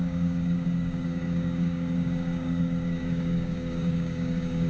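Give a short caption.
Flying boat's engine and pusher propeller droning steadily in cruise flight.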